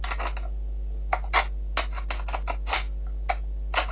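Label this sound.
spanner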